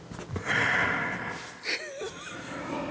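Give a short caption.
A man and a woman laughing hard and out of breath, in breathy, wheezy bursts rather than words.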